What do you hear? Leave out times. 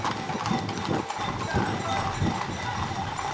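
Many horses' hooves clip-clopping at a walk on a paved street, over the noise of a crowd on foot moving among them.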